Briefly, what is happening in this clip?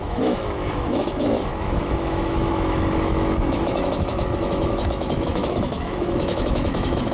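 Two-stroke dirt bike engine revving up and down in quick bursts as it rides a rough trail, steadying briefly.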